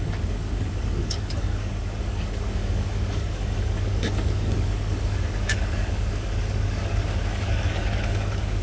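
Steady low machine hum with three light clicks spread through it.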